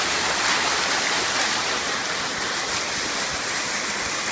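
Water rushing steadily down a water slide, a continuous gushing noise.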